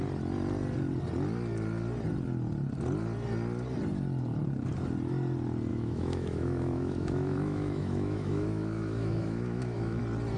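Honda CRF125 pit bike's single-cylinder four-stroke engine heard from the rider's seat while riding a dirt track, its pitch rising and falling repeatedly as the throttle is opened and closed.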